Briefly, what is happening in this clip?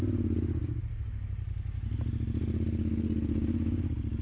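Yamaha Tenere 700 motorcycle's parallel-twin engine running under way.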